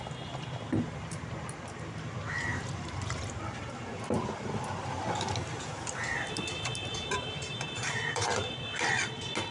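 Water poured into an aluminium pressure cooker of rice and jackfruit and stirred with a metal spatula. There are sharp clinks of the spatula against the pot, once about a second in, once about four seconds in, and several close together near the end.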